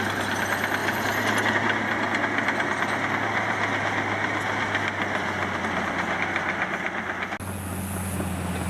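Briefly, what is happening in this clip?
Bulldozer's diesel engine running steadily and fairly loud.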